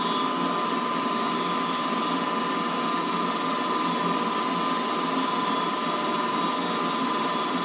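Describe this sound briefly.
Goodman gas furnace's draft inducer motor running steadily, a whirring fan with a steady high whine, early in the furnace's ignition sequence before the igniter and gas valve come on.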